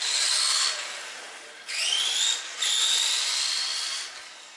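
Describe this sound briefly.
Tamiya TT-01 electric RC car with a Tamiya Light-Tune brushed motor running laps on asphalt. The whine of the motor and gears rises steeply in pitch each time it accelerates.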